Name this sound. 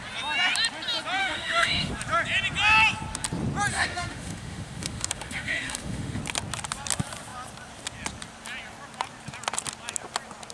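shouting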